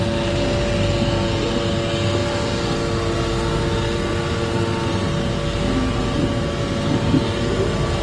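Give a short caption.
A steady mechanical drone with several held tones over a constant hiss.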